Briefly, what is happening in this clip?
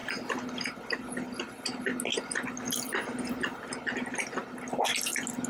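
Close-miked chewing of sauce-coated scallops: wet mouth smacks and many small sharp clicks in an irregular run. A steady low hum sits underneath.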